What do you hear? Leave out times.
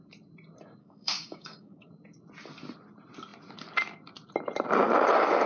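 Chewing and mouth sounds with a few small sharp clicks.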